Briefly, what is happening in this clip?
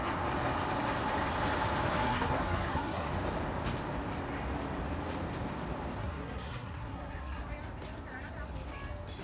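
Escalator running: a steady mechanical hum and rumble with faint clicking from the moving steps.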